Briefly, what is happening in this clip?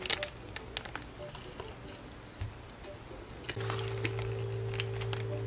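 Paper sandwich wrapper crinkling and rustling in the hands in short bursts.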